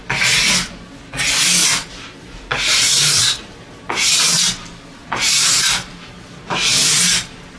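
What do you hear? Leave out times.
Plastic scraper drawn in long strokes along a waxed ski-jumping ski's base, scraping off hardened wax.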